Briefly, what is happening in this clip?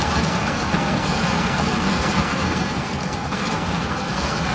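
Steady rain falling on a car's windscreen and body, heard from inside the cabin as an even hiss with a low, steady hum underneath. The rain swells and eases slightly now and then.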